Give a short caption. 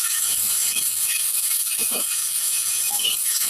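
A steel ladle scraping and clicking against the inside of an earthenware pot as a wet onion-spice masala is stirred, over a steady sizzling hiss from the cooking masala.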